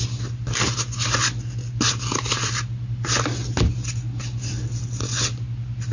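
1987 Fleer baseball cards being handled and slid past one another in the hands, with short scattered rustles and clicks over a faint steady hum.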